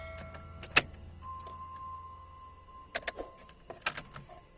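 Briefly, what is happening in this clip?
Ignition key being turned in a Citroën C2/C3's ignition lock: the key ring jingles and the lock clicks.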